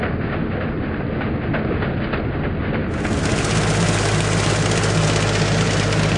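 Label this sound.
tractor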